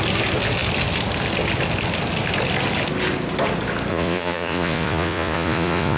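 Oil sizzling steadily as blue crabs deep-fry, a little softer after the first moment. Several sharp clicks and knocks come in the second half.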